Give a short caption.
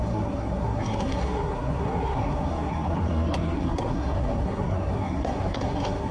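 Small boat's outboard motor running steadily at low speed, as when back-trolling plugs.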